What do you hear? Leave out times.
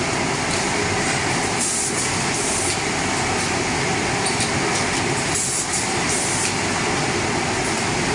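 Socksteam-MIDI sock boarding machine running steadily.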